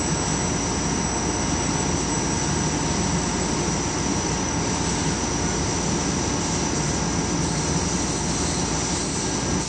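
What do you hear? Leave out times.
Heavy machine-shop machinery running steadily.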